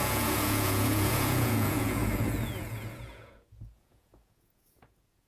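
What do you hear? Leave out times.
Makita corded hammer drill run in plain drill mode, without hammering.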